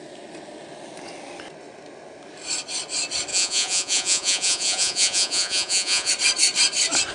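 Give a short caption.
Triangular file cutting decorative grooves across a forged steel hinge strap.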